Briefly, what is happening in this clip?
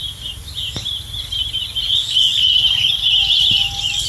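Birds chirping busily in the background over a low rumble.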